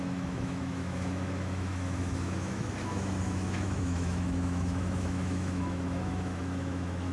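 Crawler bulldozer's diesel engine running steadily as it pushes sand, a low even drone that holds one pitch.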